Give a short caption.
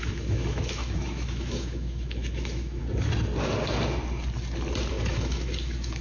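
Hands crumbling and squeezing soft, freshly pasted dyed chalk blocks, giving a continual crisp crackle as the chalk breaks apart.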